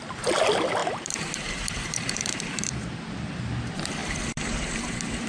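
Creek water running steadily over a shallow riffle, with a scatter of sharp clicks between about one and two and a half seconds in, as a spinning reel is worked against a hooked fish.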